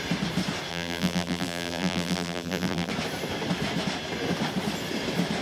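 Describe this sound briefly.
Freight train of covered hopper wagons rolling past close by, its wheels clattering over the rail joints in a steady clickety-clack.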